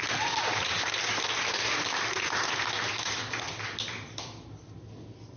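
Audience applauding, a dense burst of many hands clapping for about four and a half seconds that then thins out to scattered claps.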